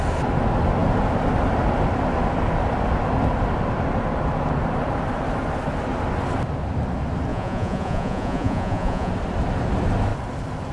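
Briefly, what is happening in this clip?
Mercedes-Benz GLE SUV driving: a steady mix of engine and tyre-on-road noise.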